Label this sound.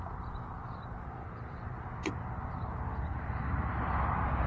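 wind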